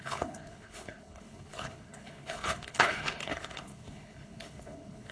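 Greased hands pressing and flattening a soft ball of almond burfi dough on a greased board: faint, scattered soft squishes and pats, the loudest about three seconds in.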